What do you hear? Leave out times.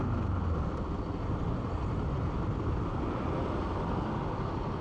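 Motorcycle engine running while the bike is ridden at low speed, its pitch rising and falling with throttle a few times, under steady road noise.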